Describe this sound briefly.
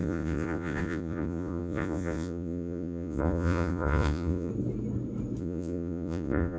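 Tarot cards being handled and set down on a table: scattered light clicks, scrapes and taps.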